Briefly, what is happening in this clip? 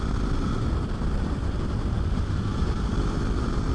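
KTM RC sport bike riding at highway speed, its engine running under heavy wind noise on the rider-mounted microphone.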